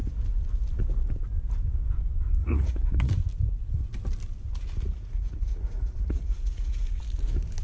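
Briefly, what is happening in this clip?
Footsteps pushing through dry brush and undergrowth, with many short snaps and clicks of twigs and branches, over a constant low rumble of wind and handling on the microphone.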